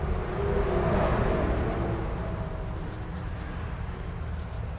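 Passing road traffic: a vehicle's noise swells to a peak about one and a half seconds in and slowly fades, over a steady low rumble.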